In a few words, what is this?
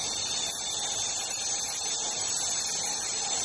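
train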